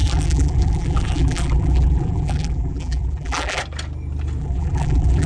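Light clicking and rattling of folding wooden camp furniture frames being handled, with one louder clatter about three and a half seconds in, over a steady low hum.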